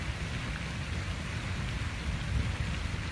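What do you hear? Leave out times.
Water fountain splashing: a steady, even rush of falling water that does not change.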